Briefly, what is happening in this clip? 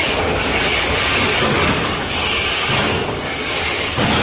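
Shaft mucking.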